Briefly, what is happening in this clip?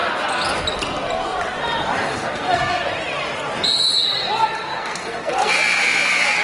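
Live basketball game in a gym: the ball bouncing on the hardwood court and shouting voices, echoing in the large hall.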